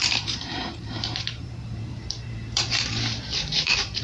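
Metal spoon scraping and clinking through powdery refrozen ice in a glass bowl, in several bursts of sharp clicks as the ice is stirred and scooped.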